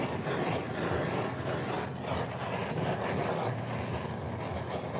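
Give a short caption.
Handheld butane blowtorch flaming pulled pork on a flat-top griddle.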